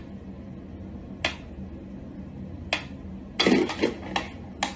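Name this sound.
metronome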